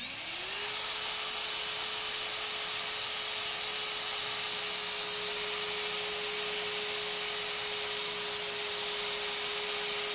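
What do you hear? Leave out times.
Battery-powered American Power Tool Wedge SX1 tube swaging tool, running in tube-cutter mode at full torque, turning the tubing continuously against the cutter.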